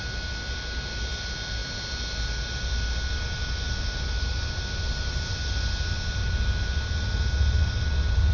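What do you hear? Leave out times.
Diesel locomotives of an approaching freight train: a low engine rumble that grows steadily louder as the train draws nearer.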